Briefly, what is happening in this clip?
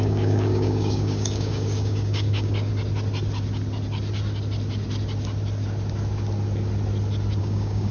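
Dogs panting close by, a quick run of rhythmic breaths, over a steady low hum.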